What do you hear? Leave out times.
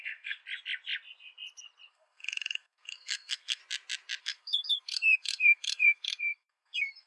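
Common myna singing.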